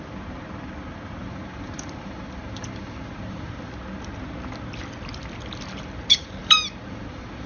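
Hands swishing and splashing small rubber toys in a plastic tub of soapy water, with faint small clicks. About two-thirds of the way through come two short, loud, high-pitched squeaks close together, each falling in pitch.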